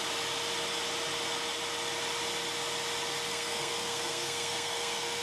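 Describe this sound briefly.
Vacuum cleaner, drawing through a hose to a small ballast-collecting head, switched on and running steadily with a constant whine while it sucks loose model-railway ballast off the track.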